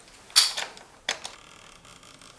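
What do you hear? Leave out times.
A door being handled in a quiet room.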